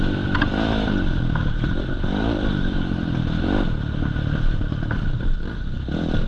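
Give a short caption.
Enduro dirt bike engine revving up and down over and over as the bike rides a rough, rutted trail. Knocks and rattles from the bike jolting over the bumps come through with it.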